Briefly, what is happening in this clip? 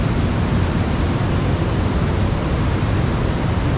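Whitewater of a waterfall rushing through a narrow rock channel, a loud, steady rush of water.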